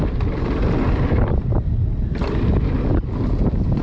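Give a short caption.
Wind rushing over a mountain-bike rider's camera microphone together with the rumble and rattle of the bike on a dirt downhill trail. Several times the rush drops away briefly before building again.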